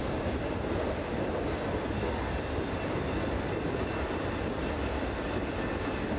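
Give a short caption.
Freight train rolling past.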